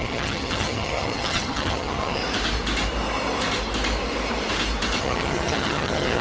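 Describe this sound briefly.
A JR Freight container train approaching and passing close by.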